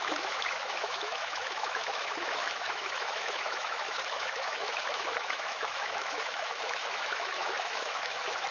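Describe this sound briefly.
Shallow brook babbling over rocks.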